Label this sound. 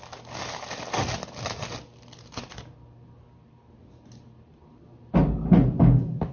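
foil wrapper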